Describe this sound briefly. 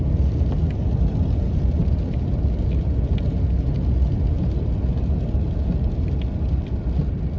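Steady low road and tyre rumble inside the cabin of a car driving in the rain, with scattered faint ticks of rain on the glass.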